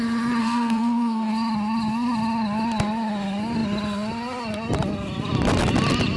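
Small engine of a 1/5-scale RC trophy truck running and revving, its pitch wavering up and down. About four and a half seconds in, louder rustling noise with sharp knocks covers it.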